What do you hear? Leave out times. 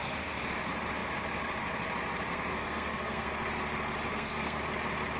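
A few light knocks and clanks.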